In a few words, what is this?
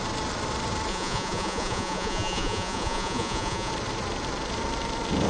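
DC motor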